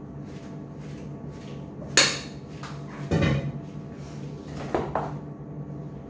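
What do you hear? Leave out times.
Silicone spatula scraping cake batter from a stainless-steel mixing bowl in light, even strokes.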